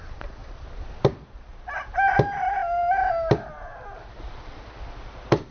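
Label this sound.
rooster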